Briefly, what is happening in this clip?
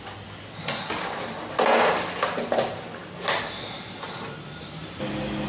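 Hard plastic casing of a cassette player and tools being handled on a tabletop: an uneven run of knocks, clicks and rattles.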